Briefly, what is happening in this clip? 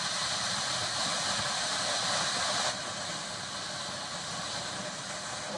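Five-nozzle ground fountain firework (Starvell Magical Peacock, silver) spraying sparks with a loud steady hiss. After a few faint crackles.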